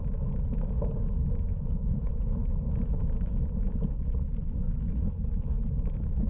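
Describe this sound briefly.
Steady loud rumble of a cyclocross bike being ridden over rough off-road ground, with wind buffeting the microphone and small scattered rattles and knocks.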